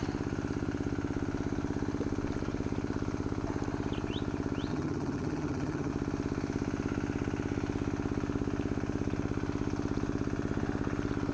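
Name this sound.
water pump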